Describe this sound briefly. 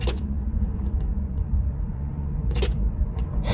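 Room ambience: a steady low hum with about half a dozen short, sharp clicks at irregular intervals.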